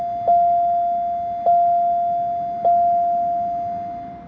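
1992 Pontiac Bonneville SSE's dashboard warning chime: a single-pitched ding struck about once every 1.2 seconds, three times, each ringing out and fading, stopping shortly before the end.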